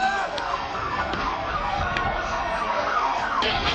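Ambulance siren in a fast, repeated rising-and-falling yelp over the noise of a crowd in the street.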